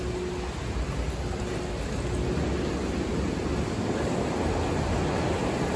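Steady low rumble of subway station background noise, with a faint hum tone that drops in and out, growing slightly louder toward the end.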